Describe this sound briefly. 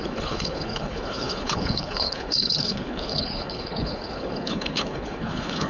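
Spinning reel being cranked to retrieve line: a thin whirr from the turning rotor with scattered small clicks.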